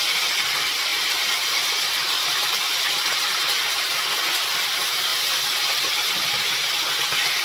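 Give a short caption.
Raw chicken pieces frying in hot oil in a stainless steel pan.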